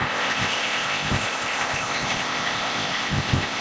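Scania R580's V8 diesel engine idling steadily.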